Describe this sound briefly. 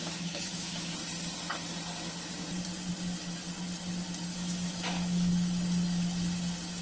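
Oil sizzling in a wok as chopped aromatics and bay leaves fry, with a wooden spatula stirring and knocking against the pan in scattered clicks over a steady low hum.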